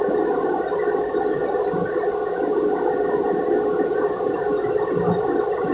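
A steady hum of several held tones, with faint mouth sounds as a man eats and drinks from a glass.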